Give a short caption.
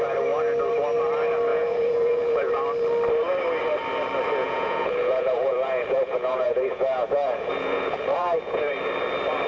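CB radio chatter: several garbled voices talking over one another.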